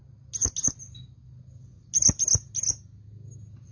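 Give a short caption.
Male blue-crowned hanging parrot (serindit) calling.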